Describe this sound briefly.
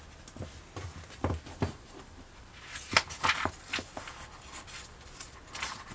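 A paperback book being handled, opened and its pages turned.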